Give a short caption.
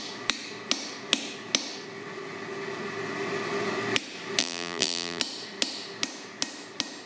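Hand hammer striking a chisel held on glowing steel on an anvil, cutting into a forged claw hammer blank.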